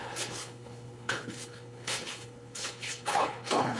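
Scattered short rubs and knocks, as of things being handled, over a steady low hum; the two loudest knocks come about three and a half seconds in.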